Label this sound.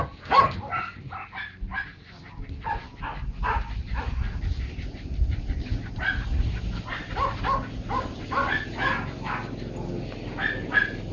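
dog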